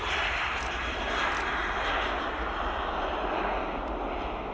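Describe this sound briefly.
Boeing 737 twin-jet engines running as the airliner taxis.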